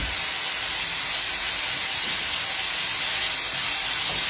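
King prawns and vegetables sizzling in a frying pan over a gas flame: a steady high hiss, with a couple of soft knocks near the start.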